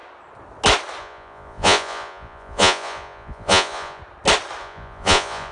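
Smith & Wesson Victory SW22 semi-automatic .22 LR pistol firing CCI AR Tactical rounds, about eight sharp shots at roughly one a second, coming slightly faster near the end.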